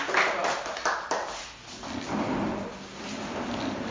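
A small group of people applauding with hand claps that die away about one and a half seconds in.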